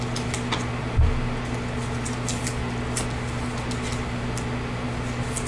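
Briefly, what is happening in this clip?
Light clicks and ticks of trading cards and clear plastic card sleeves being handled and shuffled, over a steady low hum.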